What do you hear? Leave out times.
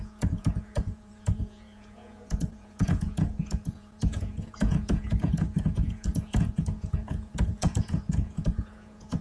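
Typing on a computer keyboard in irregular bursts of rapid key clicks with short pauses between them, over a faint steady low hum.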